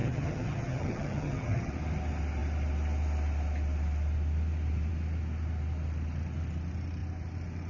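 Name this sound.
truck engine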